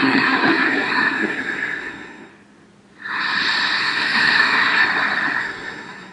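Ujjayi breath: a woman breathing slowly through sealed lips with the back of the throat slightly constricted, giving a steady throaty hiss. Two long breaths of about three seconds each, an inhale and an exhale, with a short pause between.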